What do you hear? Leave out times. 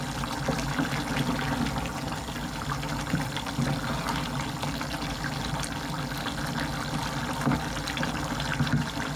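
Curry simmering in an aluminium saucepan and being stirred with a wooden spoon: a steady wet bubbling hiss, with a few soft knocks of the spoon against the pot.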